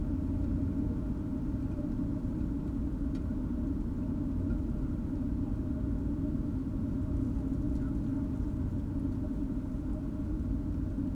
Utena, Lithuania, in the rusty bucket
found object: rusty bucket in little streamlet. microphones placed inside...
4 November 2012